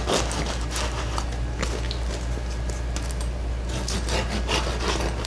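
Bread knife sawing through the crust of a levain loaf on a wooden cutting board: a steady scraping of the blade through the crust with scattered small clicks.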